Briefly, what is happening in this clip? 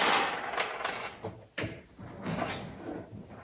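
Handling noise from fitting a UTV's rear window panel to its roll cage.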